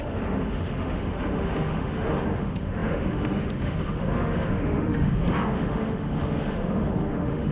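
Choppy water splashing and lapping against a moving kayak's hull, mixed with wind on the microphone, as a steady rushing noise.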